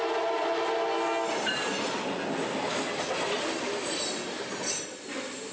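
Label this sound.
freight train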